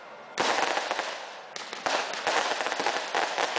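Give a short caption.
Fireworks going off in a dense barrage of rapid cracks and pops that run together into a continuous crackle, broken by brief pauses a few times.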